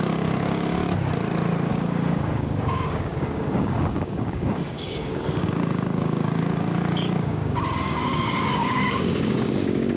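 Royal Enfield Bullet 350's single-cylinder engine running under way, with wind rush. The engine note eases off for a couple of seconds near the middle, then picks up again.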